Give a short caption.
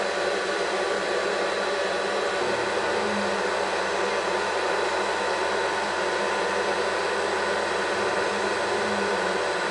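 Steady mechanical whir with hiss, unchanging, with a few faint high steady tones over it.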